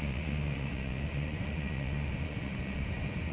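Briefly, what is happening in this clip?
Taiwan High Speed Rail 700T train heard from inside the passenger cabin while running at speed: a steady, even rumble of wheels and air with a faint high whine over it, and heavy rain striking the window glass.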